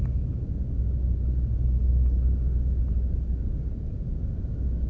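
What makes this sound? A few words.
rumble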